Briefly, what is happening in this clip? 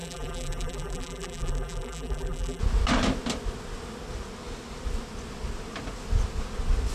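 Honeybees buzzing around an opened hive, a steady hum. Several sharp knocks are scattered through it as wooden frames are handled against the hive box.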